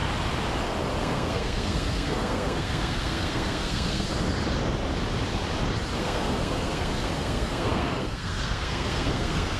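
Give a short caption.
Steady, loud rush of high-speed airflow over a helmet camera's microphone during wingsuit freefall, dipping briefly a couple of times.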